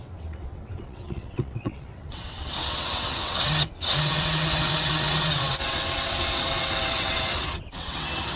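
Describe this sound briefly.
Cordless drill/driver driving screws to fasten the back half of an RV door lock. After a few faint handling clicks.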